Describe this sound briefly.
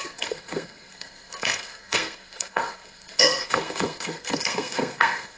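A metal spoon scraping and clinking in a glass mixing bowl as meat is stirred through a marinade. Later, a kitchen knife taps on a wooden chopping board, chopping garlic cloves.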